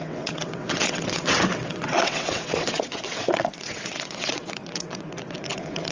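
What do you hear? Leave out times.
Plastic packaging bags crinkling and rustling irregularly as they are handled and pulled out of a cardboard box, with sharp crackles and occasional bumps of the cardboard.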